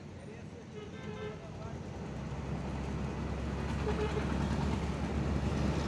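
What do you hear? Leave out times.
Vehicle horns honking several times over roadside traffic.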